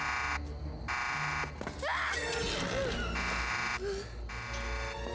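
Electrified fence's warning alarm buzzing in repeated pulses about a second apart, the signal that the fence power is coming back on. Brief shouts come in between the pulses.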